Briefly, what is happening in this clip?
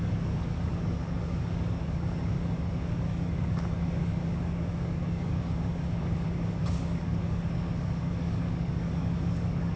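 Semi truck's diesel engine idling steadily.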